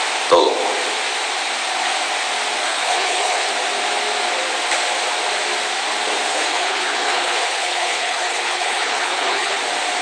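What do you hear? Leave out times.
Steady rushing background noise with a faint hum, broken by a few sharp knocks.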